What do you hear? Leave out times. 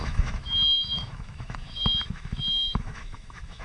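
Fly reel's click drag buzzing in short high-pitched bursts, about five of them, as line is pulled from or wound onto the reel while a salmon is played on the fly rod.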